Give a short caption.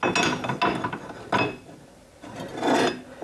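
Steel parts of an internal coil-spring compressor handled against a car's rear coil spring: a few sharp metal knocks and clinks.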